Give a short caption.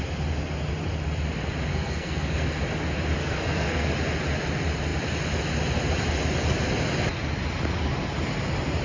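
Sea surf washing on the shore: a steady rush of waves that swells and eases.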